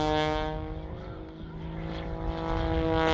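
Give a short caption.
Aerobatic propeller plane's piston engine and propeller running loud overhead. The pitch falls early on.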